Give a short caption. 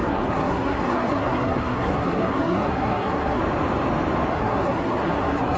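Steady airliner cabin noise in cruise flight: an even rush of air and engine drone, with a few faint clicks of cutlery on the tableware.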